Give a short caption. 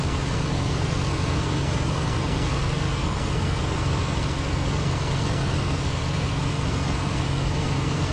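Helicopter in flight: a steady, loud drone of engine and rotor, a strong low hum under a broad hiss.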